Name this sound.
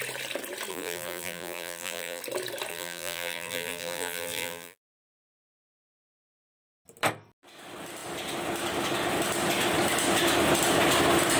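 toy cement mixer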